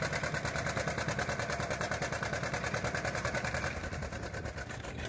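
Small antique tractor's engine working under load as it pulls a weight sled, firing with a rapid, even beat. About three and a half seconds in it eases off as the pull is stopped. A single knock comes near the end.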